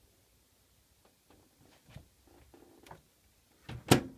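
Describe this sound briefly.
Microwave oven door shutting: a few light clicks and knocks.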